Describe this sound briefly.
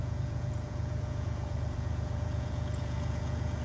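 Union Pacific diesel freight locomotives approaching: a steady low engine rumble that grows gradually louder as the train draws near.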